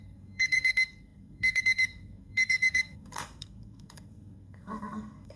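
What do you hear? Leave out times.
Alarm clock beeping: one high beep.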